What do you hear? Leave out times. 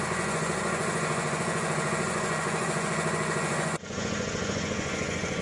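Brand-new Honda GX-clone single-cylinder four-stroke engine being recoil-started on its first start: a couple of short pulls.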